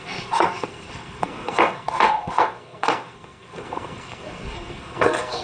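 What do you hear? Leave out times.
Kitchen knife chopping raw potatoes on a cutting board.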